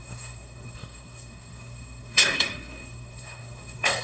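Steel wrench and bolt clinking against a steel forge shell as the bolts holding it together are taken out: one sharp clank about halfway through, then two more close together near the end, over a low steady hum.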